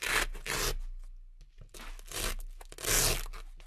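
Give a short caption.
Velcro hook-and-loop strips being peeled off a Velcro-covered board.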